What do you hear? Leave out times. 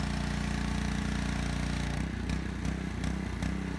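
Gas-engine 3200 PSI pressure washer running steadily under its spray, with the water jet hissing against plastic playhouse panels.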